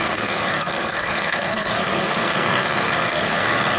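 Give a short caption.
Small model horizontal mill steam engines running steadily, a fast even mechanical whir with a constant high hiss.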